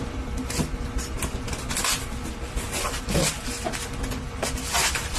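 A blade scratching and slitting the plastic shrink wrap on a phone box, with the plastic rustling as it is worked loose: a handful of short scrapes, the loudest about one and a half seconds in.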